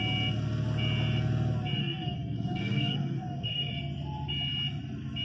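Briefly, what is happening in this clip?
Propane-powered Caterpillar forklift backing up under load.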